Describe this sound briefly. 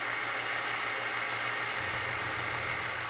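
Milling machine cutting steel with a 3/8-inch carbide end mill, a steady mechanical whine of the spindle and the cut, as it mills the triangular teeth of a woodworking float one pass at a time.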